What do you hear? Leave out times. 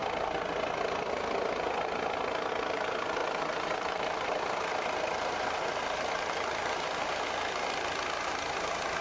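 Eurocopter EC135 helicopter flying in low: loud, steady rotor and turbine noise.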